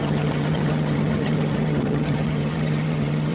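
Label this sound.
excavator engine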